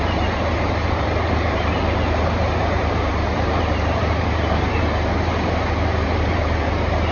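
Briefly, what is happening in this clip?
Steady rushing of a swollen, fast-flowing floodwater river, with a constant low hum underneath.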